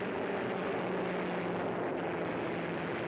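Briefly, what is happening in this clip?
Propeller fighter planes' piston engines droning, several pitches sliding slowly up and down as the planes dive and pass, heard through an old film soundtrack with no high treble.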